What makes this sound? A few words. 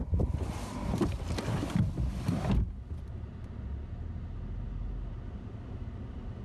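car door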